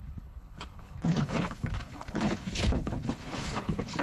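Plastic water jugs being shifted about in a pickup truck bed: a series of hollow knocks and thunks with rustling, starting about a second in.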